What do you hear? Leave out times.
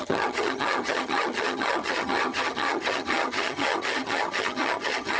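A wooden frame saw cutting through a wooden board by hand, in fast, steady back-and-forth rasping strokes.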